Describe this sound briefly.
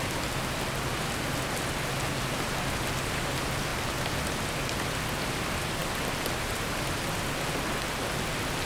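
Steady rain falling on a surface, an even hiss that does not change.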